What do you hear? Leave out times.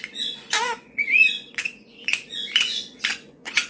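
Male Australian king parrot chattering in a run of short chirps and squawks.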